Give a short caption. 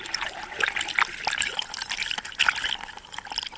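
Water sloshing and bubbling around an underwater camera as it is moved through the water, full of small crackles and pops.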